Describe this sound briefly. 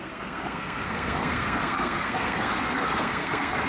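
JR West electric train passing through a station at speed without stopping.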